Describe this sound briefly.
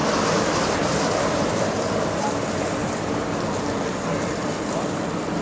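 Electric monorail train running past at close range and moving off, a steady rushing rumble that slowly fades.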